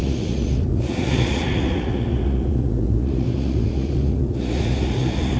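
A person breathing slowly and audibly through the nose in child's pose: long, soft inhales and exhales with brief pauses at the turns, over a steady low hum.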